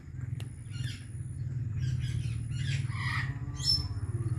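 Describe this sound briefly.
Indian ringneck parrot calling in bursts of short notes that slide up and down in pitch.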